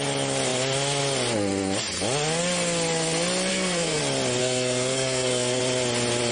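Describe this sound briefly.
Echo 350c two-stroke chainsaw cutting a felled ash log.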